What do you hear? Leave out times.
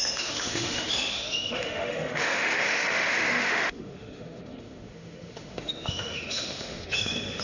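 Table tennis rally: the ball clicks off the bats and table and shoes squeak on the court floor.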